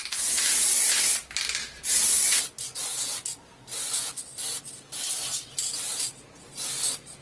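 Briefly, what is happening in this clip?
Spray paint hissing out in many short bursts with brief gaps, a few of them held longer, as hand drill parts hanging on wire hooks are coated.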